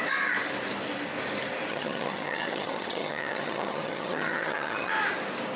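Crows cawing: two short calls about a second apart at the start, then a few more around four seconds in.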